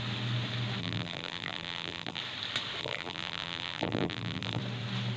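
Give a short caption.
Cold cooked rice frying in a hot wok with carrots, kangkong and beef, with a steady sizzle. A few sharp knocks of a utensil against the wok.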